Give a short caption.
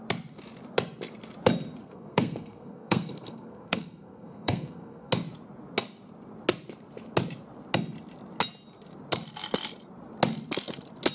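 Hatchet chopping repeatedly into a small plastic-and-metal pull-back toy car.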